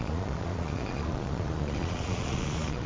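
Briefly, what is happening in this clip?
Domestic cat snoring in its sleep.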